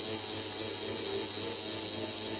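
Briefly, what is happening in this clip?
Electric tattoo machine running with a steady buzz as its needle works black ink into practice skin for a solid fill.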